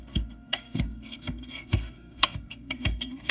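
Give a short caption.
Knife chopping celery fine on a glass plate.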